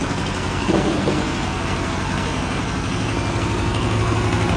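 An engine running steadily at idle, with an even low pulse.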